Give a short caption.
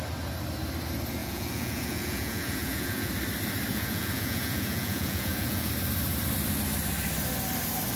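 A string of diesel-electric freight locomotives passing close under power: a loud, steady low engine rumble with the rolling sound of wheels on rail.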